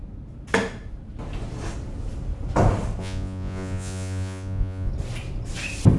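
A thin plywood sheet being lifted and moved, with rustling and scraping and three sharp wooden knocks: one about half a second in, one about two and a half seconds in and one near the end.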